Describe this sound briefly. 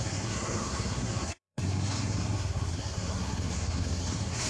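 A small engine running steadily at idle, a low pulsing rumble.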